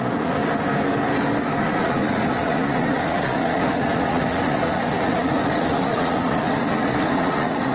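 A steady rumbling hum. A hose spray nozzle hisses onto live blue crabs in a steel boiling basket for a couple of seconds about halfway through.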